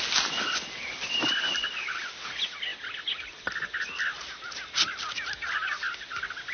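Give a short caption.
Birds chirping and calling in a continuous wild-ambience bed, many short rising and falling chirps and whistles overlapping.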